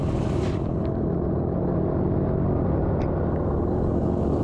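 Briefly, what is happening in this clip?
Trail motorcycle engine running while riding, under a heavy, steady low rumble.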